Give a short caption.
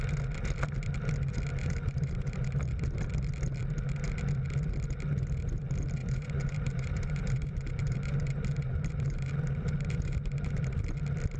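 Steady drone of a motor vehicle's engine at cruising speed, mixed with wind rumbling on the microphone.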